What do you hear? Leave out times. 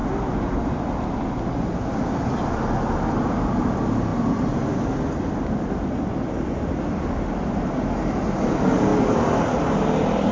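Road traffic on a city street.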